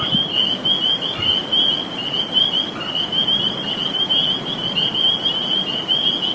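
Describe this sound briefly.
Dense chorus of spring peepers: many frogs peeping at once, high calls overlapping into one unbroken ringing sound.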